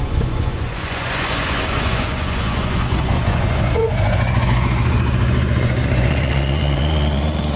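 Vehicle engine running and speeding up: its low hum and a thin high whine both rise in pitch over the second half.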